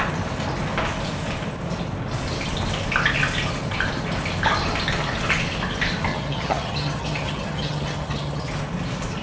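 Pork ribs deep-frying in a wok of hot oil: the oil sizzles steadily with many sharp crackles, which come thickest and loudest in the middle.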